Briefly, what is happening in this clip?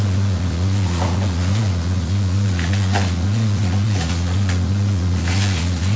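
A steady low hum, unchanging throughout, with light rustling and clicks from a seasoning packet being handled and opened.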